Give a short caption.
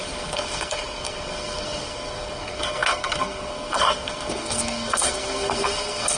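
Scattered light clicks and knocks of objects being handled on a desk.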